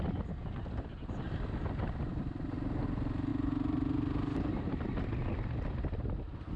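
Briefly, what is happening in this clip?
Kawasaki KLR650's single-cylinder engine running under way. It pulls steadily.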